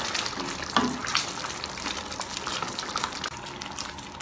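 Wooden spoon stirring a thick, creamy paneer curry in a stainless steel pan, with soft, irregular scrapes and taps.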